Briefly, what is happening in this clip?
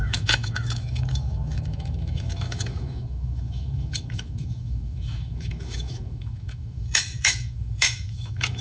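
MC4 solar connector's plastic cap nut being turned with plastic MC4 spanner wrenches: light handling rattles.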